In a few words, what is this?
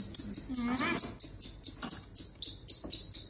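monkey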